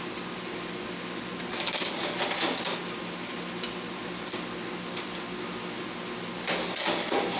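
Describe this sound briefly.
A hand veneer saw cutting oak veneer along a straight edge, drawn back and forth in several groups of short rasping strokes, over a steady low hum.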